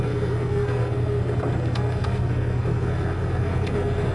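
Steady low hum of a vehicle's engine running, heard from inside the vehicle, with a few light clicks.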